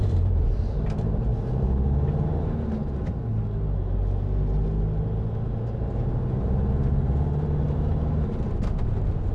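Motorhome engine and road noise heard from inside the cab while driving in slow traffic, the engine note shifting in pitch as it eases off and pulls away.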